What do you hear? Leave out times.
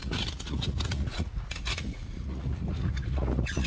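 Fencing pliers prying and twisting a wire T-post clip off a steel T-post.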